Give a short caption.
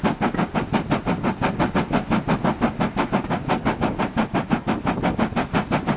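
Ex-GWR steam tank locomotive working hard, its exhaust beats coming fast and evenly, heard from the leading coach along with the running noise of the train on the rails.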